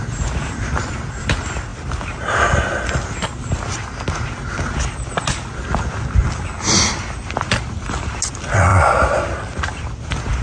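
Footsteps of a hiker walking a dirt trail strewn with dry fallen leaves, with a few sharp clicks standing out as the loudest sounds.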